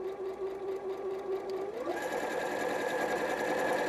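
Janome 3160 computerised sewing machine running a straight seam, a steady whirring hum. About two seconds in it speeds up, rising in pitch and getting a little louder, then holds at the faster speed.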